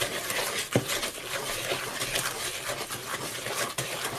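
Wooden spoon stirring a thick, wet butter-and-sugar dough in a mixing bowl: continuous irregular scraping and squelching strokes, with a sharp knock of the spoon against the bowl about a second in.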